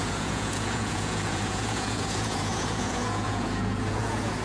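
SANY SY155W wheeled excavator's diesel engine running steadily as the machine works, loading earth into a dump truck; an even, unchanging engine hum.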